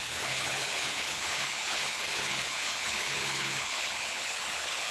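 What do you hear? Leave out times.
Corded electric drill running steadily as it bores into a glazed ceramic wall tile.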